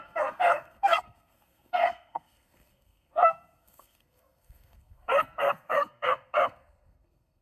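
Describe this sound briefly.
Two beagle pups giving tongue on a rabbit's scent: high, rapid yips and bawls.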